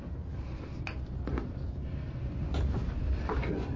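Several short, sharp cracks from spinal joints as a head traction strap is pulled during a chiropractic adjustment: one about a second in, another half a second later, and a few more near the end. Under them runs a low rumble of movement.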